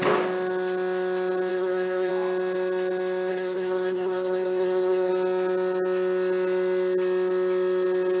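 Portable bucket milking machine's vacuum pump motor running with a steady hum. A short knock sounds just under half a second in.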